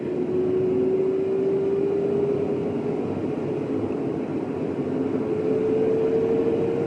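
Car driving, heard from inside the cabin: steady engine and road noise, with a hum that rises slowly in pitch.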